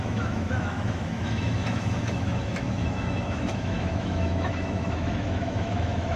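Inside a 1997 Hino RK2HM coach cruising at speed, a steady low engine and road drone, with a single sharp click just after the start and a faint steady whine coming up in the second half.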